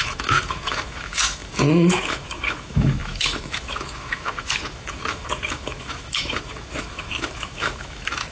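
A mouthful of lettuce salad with dressing being chewed with the lips closed, close to the microphone: scattered wet mouth clicks and smacks. A short hummed "mm" comes about two seconds in.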